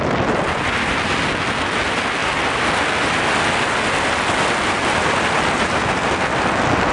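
Steady rush of wind buffeting the camera's microphone as it is carried round on a spinning tower swing ride.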